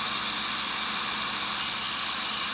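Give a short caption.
WWII-era tool and cutter grinder running steadily, its diamond cup wheel spinning while a tiny carbide cutter is held by hand against it to grind a radius on the cutter's nose.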